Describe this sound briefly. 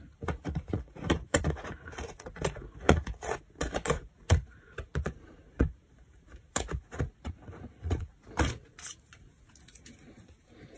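Scissors cutting through scrapbook paper: a long run of short, irregular snips, with the paper rustling and sliding as it is handled between cuts.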